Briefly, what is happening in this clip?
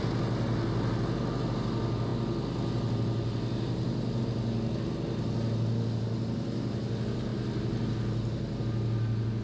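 Gas lawn mower engine running steadily at working speed, a constant engine drone whose level swells and dips slightly.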